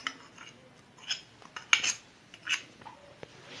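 A handful of faint, short clinks and scrapes of kitchen utensils, spread across a few seconds.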